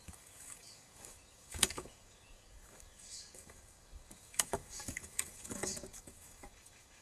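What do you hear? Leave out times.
Axe chopping wood: scattered sharp strikes with some rustling of handled poles between them.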